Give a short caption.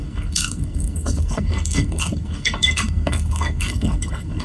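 A person chewing and biting roasted chicken and fried potatoes, with many small, irregular crunches.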